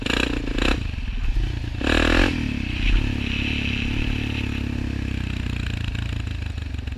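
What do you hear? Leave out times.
Suzuki LTZ 400 quad's single-cylinder four-stroke engine running under way, revs rising and falling as it is ridden.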